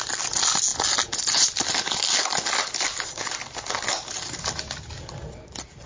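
Trading card pack wrapper crinkling and tearing as it is ripped open by hand, a dense crackle that dies down about four and a half seconds in.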